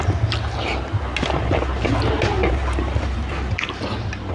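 Close-miked eating by hand: fingers wiping curry from a plate, then wet chewing of a mouthful of curry and rice, with scattered sharp mouth clicks.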